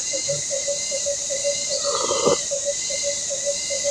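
Rainforest insect chorus: a steady high-pitched buzz, with a lower note pulsing about five times a second that stops shortly before the end, and a brief call about two seconds in.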